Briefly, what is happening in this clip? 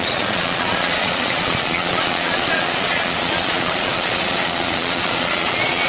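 Steady, even outdoor hiss with a few faint, short high chirps.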